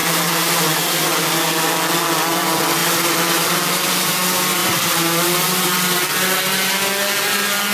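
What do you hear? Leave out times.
Small quadcopter's four brushless motors and propellers hovering in position hold: a steady whine of several tones.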